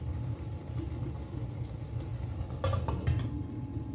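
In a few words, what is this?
cooktop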